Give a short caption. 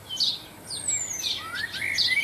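Small garden songbirds twittering and chirping, a busy run of short high notes and trilled phrases.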